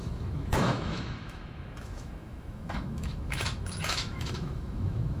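A single shot from a Bergara HMR Pro bolt-action rifle in 6.5 Creedmoor about half a second in, with a short decaying echo. Around two and a half to three and a half seconds in come several light metallic clicks of the bolt being worked to eject the case and chamber the next round.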